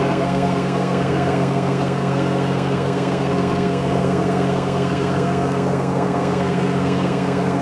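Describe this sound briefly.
Fishing boat's engine running steadily: an even, unchanging low hum.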